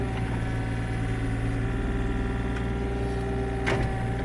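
Mini excavator's diesel engine running steadily at an even pitch as the bucket tamps soil, with a single knock about four seconds in.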